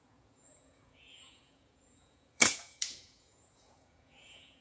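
Slingshot shot: a loud sharp snap as the doubled Theraband bands release a 7 mm steel ball, then a fainter crack about half a second later as the ball strikes the beer-can target. Faint bird chirps.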